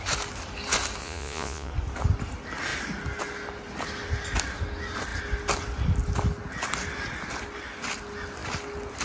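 Footsteps walking on a woodland trail covered in dry fallen leaves, with a soft crunch at each step at an unhurried pace.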